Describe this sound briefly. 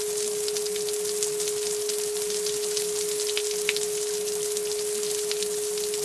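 A steady pure sine tone, a little below 500 Hz, held without change over a faint high hiss with scattered light ticks, like rain.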